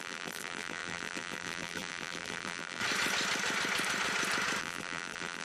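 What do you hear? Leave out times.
Engine of a pond-draining water pump running steadily, a fast, even chugging that does not change.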